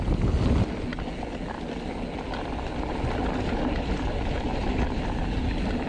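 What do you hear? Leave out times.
Mountain bike ridden along a forest dirt singletrack: tyres rolling over the trail and the bike rattling, heard as a steady low rumble.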